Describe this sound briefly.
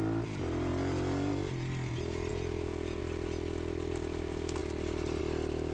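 A motor vehicle's engine running under way.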